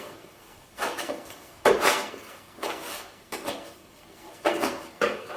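The folded edge of a car door skin being pulled and pried up with a hand tool: a series of short metal scraping and creaking sounds, about one a second.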